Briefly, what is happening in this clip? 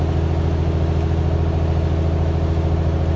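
Boat engine running steadily, a constant low hum with no change in speed.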